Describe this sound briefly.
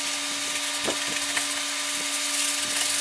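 A steady electrical hum over a hiss, with scattered faint ticks and knocks.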